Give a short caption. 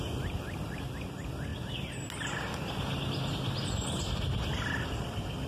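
Outdoor ambience: small birds chirping faintly.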